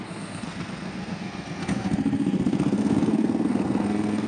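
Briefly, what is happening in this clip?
Vehicle engines pulling away one after another.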